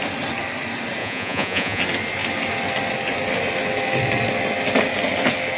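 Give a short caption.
Small robot vacuum cleaner running across a tiled floor: a steady whirring hiss with a faint motor whine, and a few light clicks scattered through.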